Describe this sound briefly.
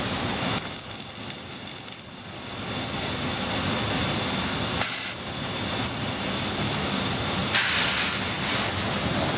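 Trumpf L3030 CO2 laser cutter cutting sheet metal: a steady, loud hiss of the cutting jet at the head.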